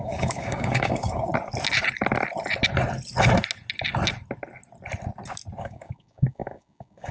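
Irregular rustling and scraping with scattered clicks and knocks: handling noise from the angler's movements while casting and working an ultralight spinning rod and reel.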